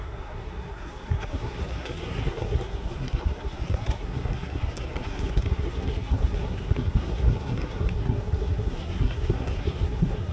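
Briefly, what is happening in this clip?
Wind buffeting the microphone of a gravel bike's action camera while riding at speed, a steady low rumble with a faint, even hum from the bike rolling underneath.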